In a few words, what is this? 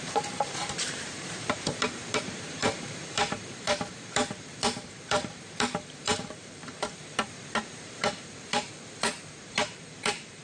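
tool strikes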